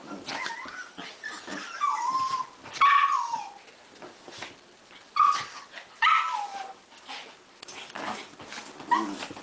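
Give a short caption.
Two Havanese dogs play-fighting, growling, with many short, high yips and whines that drop in pitch, scattered throughout.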